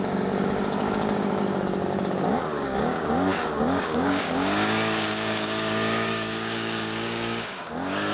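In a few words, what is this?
brushcutter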